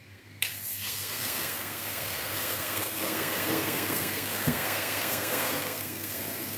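Garden hose spray nozzle switched on about half a second in, then a steady hiss of water spraying onto a car's paint and windshield, rinsing off soapy cleaner before it dries. One sharp knock sounds about four and a half seconds in.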